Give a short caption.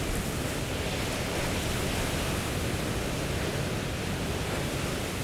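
Storm wind blowing across the microphone, a loud steady rush heaviest in the low end, over the noise of a rough, breaking sea.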